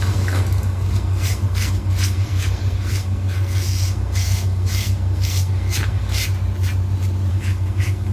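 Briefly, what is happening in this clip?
Double-edge safety razor scraping in short, quick strokes over a lathered, already-shaved scalp on a touch-up pass, with a steady low hum underneath.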